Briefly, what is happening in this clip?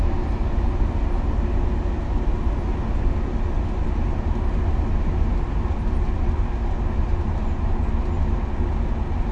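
Scania K320UA bus travelling steadily along the O-Bahn guided busway: a continuous loud, deep rumble of engine, tyres and concrete guide track, with a steady engine drone held throughout.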